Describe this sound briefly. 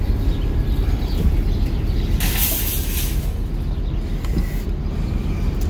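Steady low rumble of vehicles, with a few faint bird chirps from a roosting flock in a tree.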